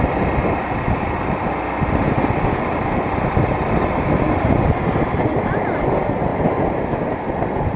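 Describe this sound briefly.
A small motorcycle's engine running while being ridden through town streets, with wind buffeting the microphone.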